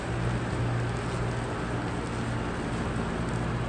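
Steady low mechanical hum of a parking garage's ambience, with an even noisy rush over it and no distinct events.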